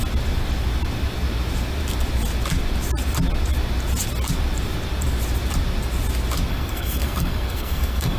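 Pokémon trading cards being handled and flipped through by hand: faint, scattered clicks and snaps of card edges, several over the seconds, over a low steady hum.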